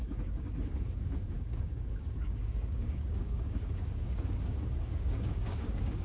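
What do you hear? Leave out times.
Cabin of a four-wheel-drive vehicle driving on a rough dirt track: a steady low engine and tyre rumble, with scattered rattles and knocks as it goes over bumps.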